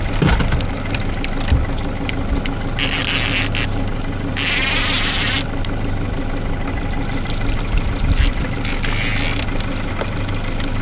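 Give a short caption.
Fishing reel drag buzzing in several short runs as a hooked salmon pulls line off against the bent rod.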